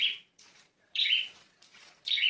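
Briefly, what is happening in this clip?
Ciblek sawah, a small prinia, calling over and over with sharp, high chirps.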